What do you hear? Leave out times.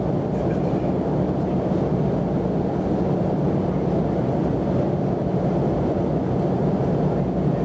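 Airliner cabin noise in flight: a steady, loud rushing drone of engines and airflow with a low hum under it.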